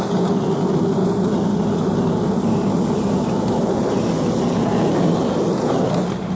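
Steady engine and road noise from a truck driving along while towing a riding lawn mower on a chain.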